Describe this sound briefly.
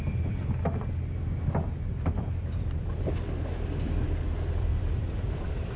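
Fishing boat's engine running steadily under way, a low drone, with wind buffeting the microphone and a few short knocks scattered through.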